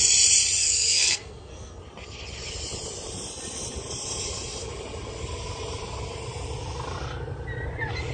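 Diesel engine of a wooden fishing trawler running steadily at low pitch as the boat moves. A loud hiss over it cuts off suddenly about a second in.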